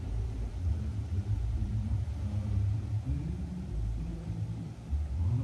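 Deep bass notes of a show soundtrack played loud over outdoor loudspeakers, shifting pitch every second or so with a rising swell about three and a half seconds in, over a steady rushing hiss.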